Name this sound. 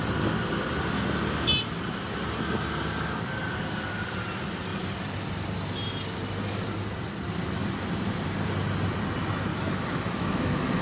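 auto-rickshaw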